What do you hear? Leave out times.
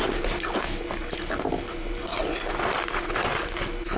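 Close-up crunching and chewing of ice chunks, with a metal spoon scraping in a metal bowl. Dense crisp crackles throughout, over a steady low hum.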